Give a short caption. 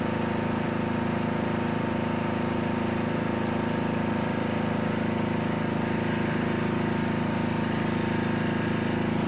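Small lawn mower engine running steadily while bagging leaves.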